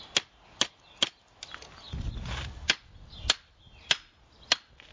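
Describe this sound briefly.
Hand hammer striking a red-hot railroad spike on a steel anvil in quick runs of sharp blows with short pauses between, bending the stepped-down end down over the anvil's edge.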